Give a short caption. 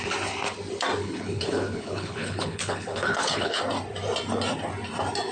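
Irregular clicks, knocks and clatter of circuit boards and a small wire connector being handled and unplugged, over a steady low hum.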